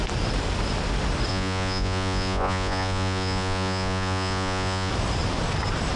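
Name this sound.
cricket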